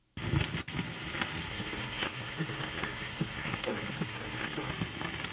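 Stylus set down on a 1905 Zon-O-Phone shellac disc record with a thump about half a second in, then the steady hiss and crackle of the old disc's surface noise as it plays the lead-in.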